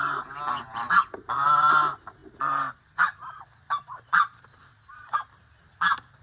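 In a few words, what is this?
goose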